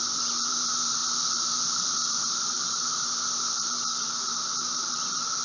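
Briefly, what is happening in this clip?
Chorus of Brood V seventeen-year periodical cicadas (Magicicada) singing: a steady, even drone with a high and a lower pitch together, swelling gently now and then.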